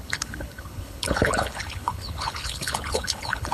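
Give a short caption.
Hands sloshing and squelching through shallow muddy water.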